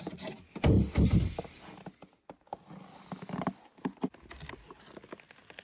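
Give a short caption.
Snow being brushed off the wooden lid of a well house and the lid lifted open, amid knocks and scrapes.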